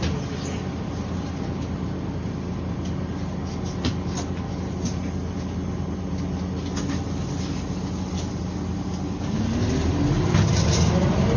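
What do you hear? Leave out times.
Mercedes-Benz O345 city bus diesel engine idling steadily.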